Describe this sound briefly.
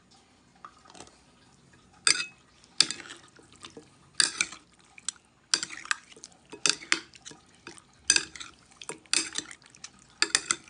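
Metal spoons clinking and scraping against a ceramic bowl while mixing raw chicken wings in their marinade.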